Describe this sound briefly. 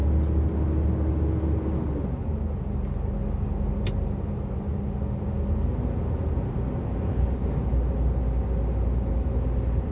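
Diesel lorry engine and road noise heard from inside the cab while driving: a steady low drone.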